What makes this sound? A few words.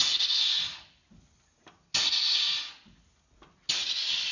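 air brakes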